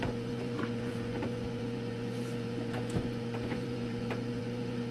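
Steady low electrical hum from aquarium equipment, with a handful of faint, scattered ticks and taps.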